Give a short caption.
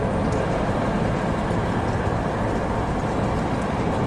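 Continuous deep rushing noise from a sleep white-noise track, weighted toward the low end with little hiss.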